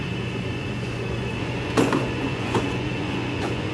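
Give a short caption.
Checkweigher conveyor belts running with a steady motor hum and whine.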